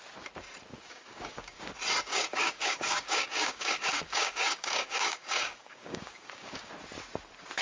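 Rapid rhythmic rasping of wood on wood, about five strokes a second for nearly four seconds, then a single sharp crack near the end.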